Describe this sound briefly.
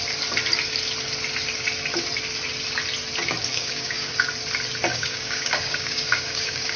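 Battered prawns frying in hot oil in a pan, a steady sizzle with fine crackling, with a few light taps of a steel slotted spoon turning them.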